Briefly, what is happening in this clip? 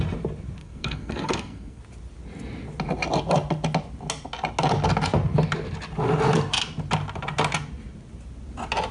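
Hard plastic parts of a Traxxas TQi radio transmitter's case being handled and pressed back together: irregular clicks, taps and small rattles, with a few busier stretches of knocking and rubbing.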